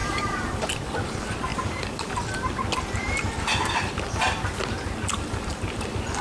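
A person chewing and smacking their lips while eating meat with their fingers, heard as scattered sharp wet clicks. Faint short chirps sound in the background.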